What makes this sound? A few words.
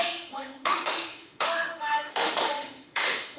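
hand claps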